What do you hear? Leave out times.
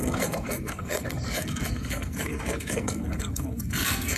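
A macaque biting and chewing raw red onion.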